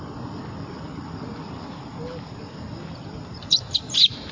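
Baby long-tailed macaque giving short, shrill distress screams as an adult grabs and pulls at it: three quick cries about four seconds in, then two more near the end.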